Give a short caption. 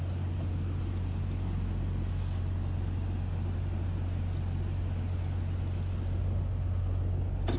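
Semi-truck's diesel engine idling with a steady low hum.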